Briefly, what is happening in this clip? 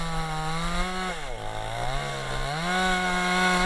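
Two-stroke chainsaw running at high revs while cutting firewood logs.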